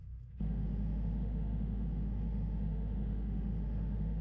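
Diesel engine of a tracked excavator idling steadily, with its bucket at rest; the engine sound comes in abruptly about half a second in, after faint outdoor quiet.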